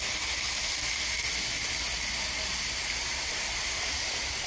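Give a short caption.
N scale PA and PB model diesel locomotives running on the track.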